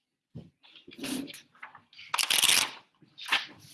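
Pages of a small paperback being leafed through: a series of paper rustles, the longest and loudest about two and a half seconds in.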